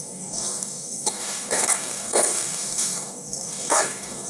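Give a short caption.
Steel ladle stirring grated bottle gourd halwa in a wok, the mixture sizzling steadily as its sugar syrup cooks down.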